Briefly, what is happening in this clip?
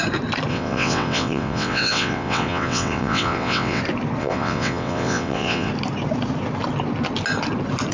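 Close-miked eating of crispy papdi chaat: crunching and chewing, with many short clicks and scrapes of spoons on metal plates.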